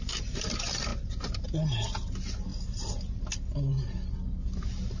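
Someone eating hot french fries, with faint rustling of the paper food packaging and small mouth clicks, and two short hummed 'mm' sounds about two and four seconds in, the first falling in pitch. A steady low hum sits underneath.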